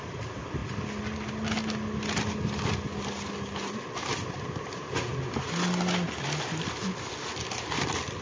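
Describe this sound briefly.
Newspaper rustling and crinkling as it is spread and smoothed by hand inside a cardboard box, with a few short sharp knocks.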